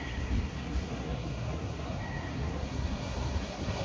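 Low rumble of an approaching freight train still far down the line, growing louder near the end, with a thin steady high whine heard twice.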